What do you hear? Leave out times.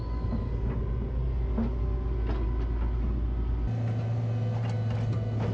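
Diesel engine of a rail-mounted grapple crane on a maintenance-of-way work train running steadily while the crane works.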